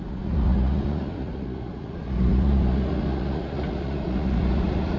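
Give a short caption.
JCB backhoe loader's diesel engine running as it drives, its pitch rising and falling several times as it revs up and eases off.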